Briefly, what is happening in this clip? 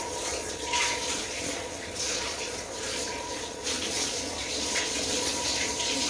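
Handheld shower head running steadily while a dog is rinsed, a continuous hiss of spraying water.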